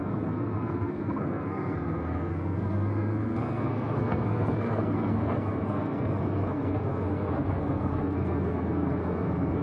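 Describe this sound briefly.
A road vehicle driving steadily, its engine and tyre noise heard from on board as an even drone.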